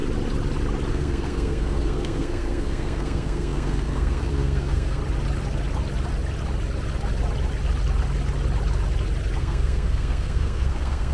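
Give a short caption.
Fountain running steadily: a dome-shaped jet of water splashing down onto a metal grate over its basin, an even, unbroken rush of falling water.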